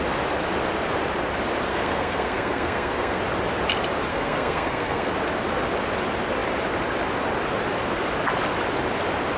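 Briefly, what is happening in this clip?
Steady rush of water pouring from an inflow pipe into a fishing pond.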